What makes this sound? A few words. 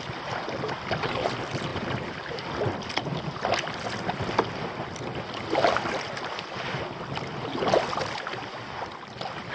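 kayak paddling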